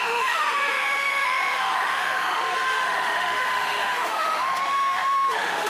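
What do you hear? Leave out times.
A high school basketball crowd in a gym cheering and yelling at a buzzer-beating, game-winning dunk.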